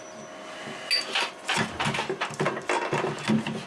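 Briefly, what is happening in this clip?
Metal parts of a Granberg Alaskan small log mill clinking and knocking together as its bracket is fitted onto a chainsaw bar.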